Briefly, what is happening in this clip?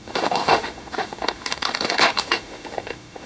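Plastic DVD case being handled and opened.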